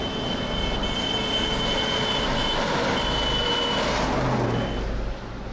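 A Hino bus passing at speed on an expressway: engine and tyre noise build to a peak as it goes by about four seconds in, then fade. A high steady tone sounds on and off until it has passed.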